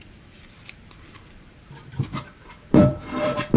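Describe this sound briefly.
Hands handling a silicone clip-on pot strainer.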